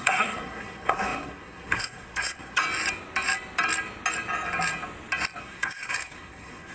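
Hammer striking a fresh MIG weld bead on thick steel plate, to knock the spatter and scale off the seam. The sharp metallic clinks come irregularly, two or three a second, and ring on the steel, getting lighter over the last couple of seconds.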